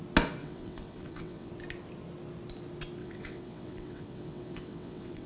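A raw egg cracked once, sharply, against the rim of a ceramic bowl about half a second in, then faint light clicks of the eggshell halves as the yolk is passed between them to separate the white. A faint steady hum lies underneath.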